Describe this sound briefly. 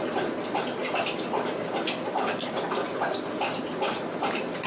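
Close-up eating sounds of a person taking spoonfuls of creamy fish chowder: irregular wet mouth clicks, smacks and slurps, with the metal spoon in the bowl.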